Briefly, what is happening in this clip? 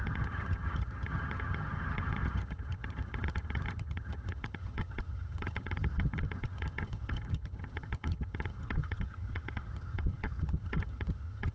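Mountain bike ridden fast over rough dirt singletrack, heard through a handlebar-mounted camera: continuous wind rumble on the microphone with dense, irregular rattling and knocking from the bike and mount over bumps.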